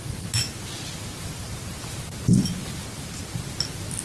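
Plastic spatula and glass bowls knocking together while henna paste is mixed: a sharp click about half a second in, a louder, deeper knock about two and a half seconds in, and a few faint ticks near the end, with near silence between.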